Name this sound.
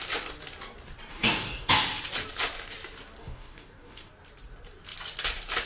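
plastic wrapper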